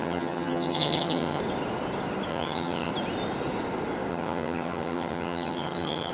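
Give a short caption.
Small birds chirping faintly over a steady outdoor background hiss.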